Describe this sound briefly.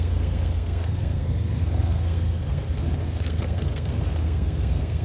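Car driving on a wet road in rain, heard from inside the cabin: a steady low drone of engine and road noise, with the hiss of tyres on water and rain on the car.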